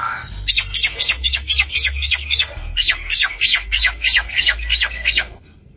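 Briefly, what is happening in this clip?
Indian ringneck parakeet calling: a few harsh squawks.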